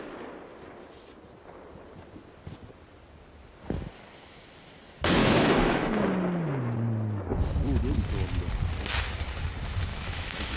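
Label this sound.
firecracker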